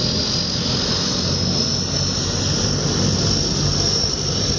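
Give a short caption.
Convair 580's two Allison turboprop engines running with propellers turning: a high turbine whine that rises slowly in pitch throughout, over a low propeller drone.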